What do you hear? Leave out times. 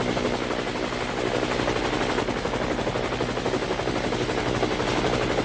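Helicopter running steadily, its rotor blades chopping fast and evenly over a thin, steady high whine.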